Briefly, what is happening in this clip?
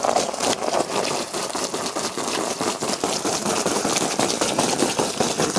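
Jet of water from a garden hose spray nozzle splashing onto the bottom of an empty metal-frame above-ground pool as it is filled: a steady spattering splash.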